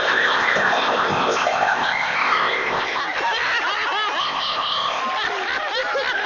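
Many people laughing loudly at once, a dense, continuous mass of overlapping hearty laughs.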